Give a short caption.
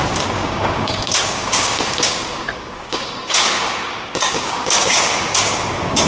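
Airsoft gunfire.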